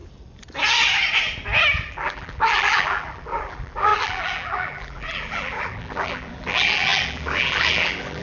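Two cats fighting, an unneutered brown tabby tom attacking an orange cat: a string of loud, harsh screeching cries in repeated bursts, beginning about half a second in and running almost to the end.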